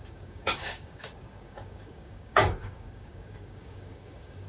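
A few soft, separate clinks and scrapes of a spoon against cookware, the loudest about two and a half seconds in, with near silence between them.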